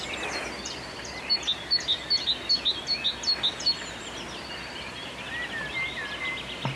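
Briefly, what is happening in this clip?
Small birds chirping, in quick runs of short high notes over a steady outdoor hiss.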